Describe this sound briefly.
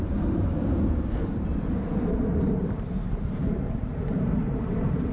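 Wind buffeting the camera's microphone, a steady loud low rumble, as the camera is carried at a run up a slope behind a runner.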